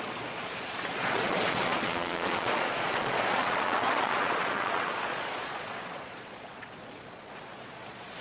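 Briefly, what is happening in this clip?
Sea surf.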